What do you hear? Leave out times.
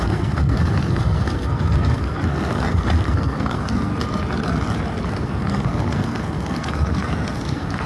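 Outdoor city ambience on foot: irregular low thuds of footsteps and a steady background hum of the urban surroundings.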